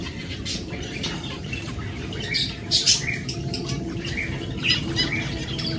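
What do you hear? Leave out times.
A flock of aviary finches, mostly zebra finches with some Gouldian finches, calling all the time: a steady stream of short, overlapping chirps and beeps from many birds at once.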